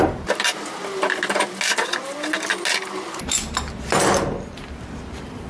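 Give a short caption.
Steel bar clamps being loosened and taken off a cleaver's wooden handle: a run of metallic clicks and clinks.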